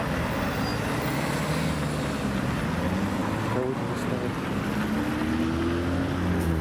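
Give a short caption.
City street traffic: cars and buses running and passing close by, a steady road noise.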